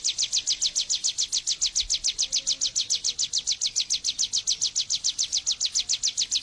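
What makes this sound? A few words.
prinia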